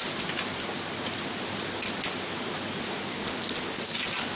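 Dry, papery skin being peeled off a garlic clove by hand: short crackles at the start and about two seconds in, then a longer run of crackling near the end.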